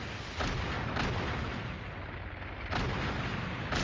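Battle din of tank gunfire and shell explosions over a continuous low rumble, with sharp shots about half a second in, just over a second in, at three seconds and again at four seconds.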